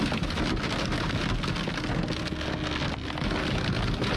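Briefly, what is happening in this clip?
Garbage truck's compactor crushing bulky items: continuous crackling and snapping of breaking material.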